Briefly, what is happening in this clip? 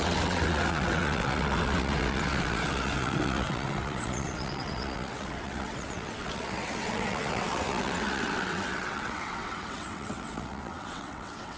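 A motor vehicle driving past on the road.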